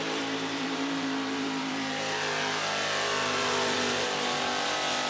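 Lifted pickup truck's engine running hard under load, its pitch rising as it revs higher about one and a half to two and a half seconds in.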